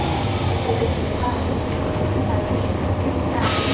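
Cummins ISL9 diesel engine of a NABI 40-SFW transit bus, heard from on board, running with a steady low drone. Near the end a sudden hiss starts, together with a steady high-pitched tone.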